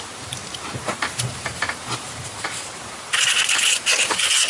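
Marker writing on a notepad page: a run of scratchy strokes starting about three seconds in and lasting over a second, after a few faint taps and rustles.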